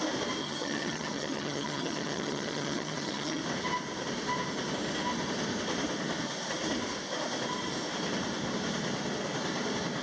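Loud, steady rumble and rattle of a moving freight train, heard from on board an open freight car: steel wheels rolling over the rails and the car's ironwork rattling.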